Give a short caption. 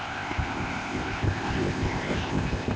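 Interstate highway traffic passing steadily, heavy trucks among it: a continuous rumble and tyre rush that swells and eases as vehicles go by, with faint whines from engines and tyres.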